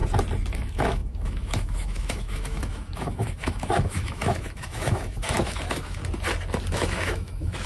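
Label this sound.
paper wrapping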